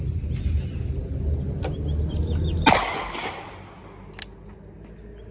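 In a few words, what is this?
revolver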